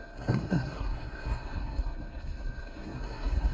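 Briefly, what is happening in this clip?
Traxxas TRX-4 Defender scale crawlers driving over wet rock: electric drivetrain whine and tyres scrabbling on stone.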